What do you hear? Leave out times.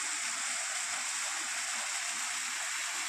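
Small waterfall splashing down a rock face, a steady rushing of falling water.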